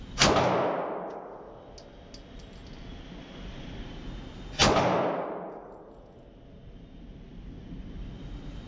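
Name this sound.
pistol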